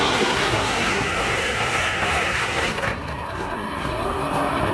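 Amtrak Acela Express high-speed electric train passing at speed, a loud steady rush of train noise. About three seconds in, the sound changes abruptly as the footage cuts to another Acela approaching.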